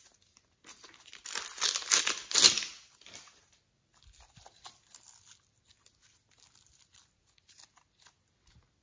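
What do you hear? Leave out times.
Hands handling small plastic tubs of soft clay and slime: plastic lids and cups clicking and crinkling, and the clay pulled and squeezed with a crackling, tearing sound.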